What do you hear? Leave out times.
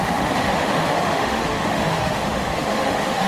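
Diesel-hauled freight train of covered wagons passing at speed.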